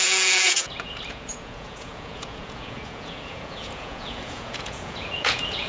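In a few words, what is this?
cordless drill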